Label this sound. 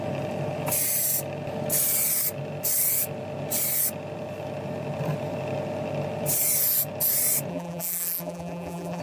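paint sprayer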